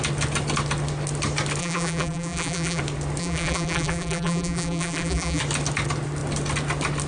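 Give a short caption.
Continuous typing on a keyboard with round retro keycaps: a quick, uneven stream of key clacks, over a steady low hum.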